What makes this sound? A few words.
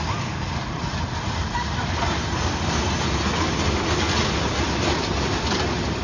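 fairground crowd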